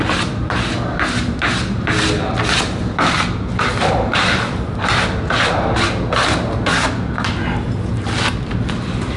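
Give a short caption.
A vinyl floor stencil being rubbed down onto bare concrete.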